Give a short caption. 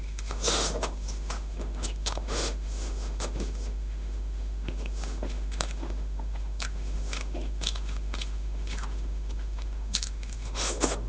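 Close-miked eating sounds of a man chewing and biting bhature and mutton curry, with scattered sharp clicks and wet mouth noises. A steady low hum runs underneath.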